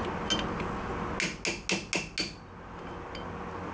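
Hammer striking a brass drift to drive a new bearing onto the axle of a VW bus reduction gear box: a couple of light taps, then a quick run of five sharp metallic strikes about one and a half seconds in, and one more at the end.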